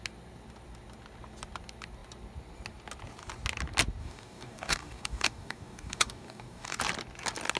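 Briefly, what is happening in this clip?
Plastic snack bag crinkling in irregular bursts as it is handled and turned over in the hand.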